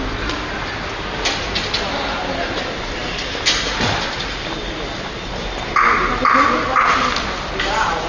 Ascolto il tuo cuore, città. I listen to your heart, city. Chapter LXXXV - Round Midnight on the road again in the time of COVID19: soundscape.
"Round Midnight on the road again in the time of COVID19": soundscape.
Chapter CLXXV of Ascolto il tuo cuore, città. I listen to your heart, city
Friday, June 10th, 2021. The third night of new disposition for curfew at midnight in the movida district of San Salvario, Turin. More than one year and two months after emergency disposition due to the epidemic of COVID19.
Start at 11:48 p.m. end at 00:18 a.m. duration of recording 30’22”
The entire path is associated with a synchronized GPS track recorded in the (kmz, kml, gpx) files downloadable here:
Piemonte, Italia, 10 June 2021